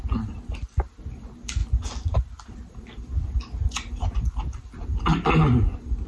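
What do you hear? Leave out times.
Close-miked chewing of buttery lobster claw meat: wet lip smacks and soft mouth clicks.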